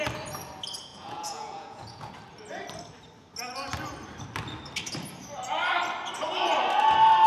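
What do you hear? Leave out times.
Basketball dribbled and bouncing on a hardwood gym court, with footsteps and knocks, echoing in the hall.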